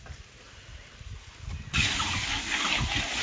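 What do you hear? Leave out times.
Spice paste of onion, garlic, chilli and turmeric frying in hot oil in a large iron wok: a quiet low rumble.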